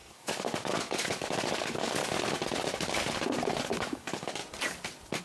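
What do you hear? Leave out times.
Cherry plum tree being shaken.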